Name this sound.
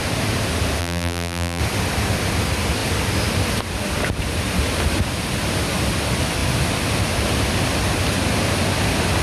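waterfall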